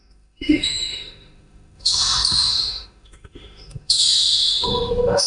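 Court sounds of an indoor basketball game, a ball bouncing among players' movement, coming in three short bursts about a second long.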